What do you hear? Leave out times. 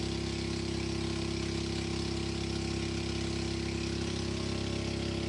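Small motorboat's engine running steadily, heard close up, with a broad hiss over it.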